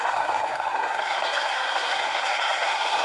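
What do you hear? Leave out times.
The sound decoder of an MTB model 060-DA diesel locomotive plays a steady diesel engine sound through its small speaker as the model runs along the track.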